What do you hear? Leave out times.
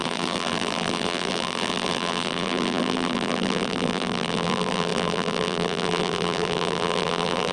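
Homemade band sawmill cutting a sengon (albasia) beam: a steady machine drone with the hiss of the band blade in the wood.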